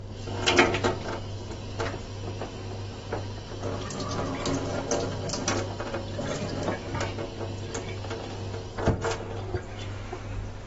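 Kitchen mixer tap running a thin trickle of water into a stainless steel sink, with a few sharp clicks and knocks from the tap handle and sink.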